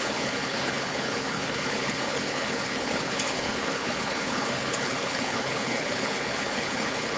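Steady, even background hiss of room noise, with two faint light clicks about three and a half and five seconds in as hands handle the wiring inside an amplifier chassis.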